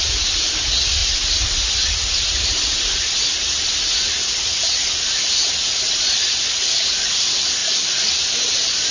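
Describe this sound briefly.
Mountain-valley nature ambience.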